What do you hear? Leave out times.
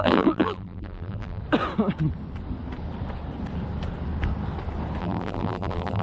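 Outdoor street ambience with a steady low rumble and wind on the microphone.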